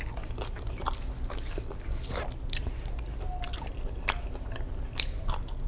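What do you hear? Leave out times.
Chewing and crunching of crispy lechon kawali (deep-fried pork belly) skin.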